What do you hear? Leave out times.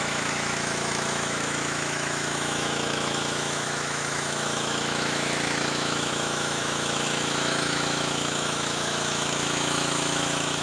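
Simpson pressure washer's Honda GCV190 single-cylinder engine running steadily under load, with the hiss of high-pressure water spraying from a Ryobi water broom onto concrete.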